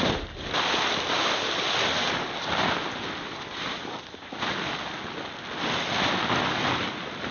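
Rustling and flapping of the fabric of a Helsport Valhall tent as it is pulled out and spread on the ground, in several loud swells.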